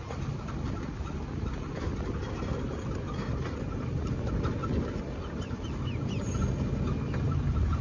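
Golf cart driving along: a steady low rumble of the moving cart that grows louder near the end.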